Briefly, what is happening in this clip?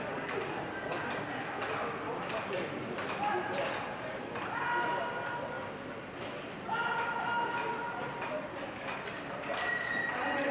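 Voices in a large, echoing rink hall, from spectators or a public-address announcer, with many short sharp clicks scattered through.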